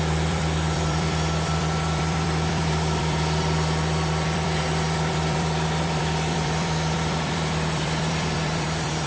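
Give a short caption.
Portable bandsaw sawmill's diesel engine running steadily while the band blade, which has some dullness, saws lengthwise through a cedar log.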